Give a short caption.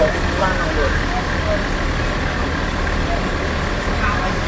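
Busy street ambience: faint, scattered voices of a crowd over a steady low rumble.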